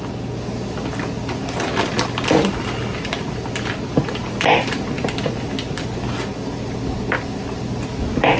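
Hard shea butter being cut into small chunks with a knife over a plastic container: three sharp clicks spread over several seconds, with fainter ticks between.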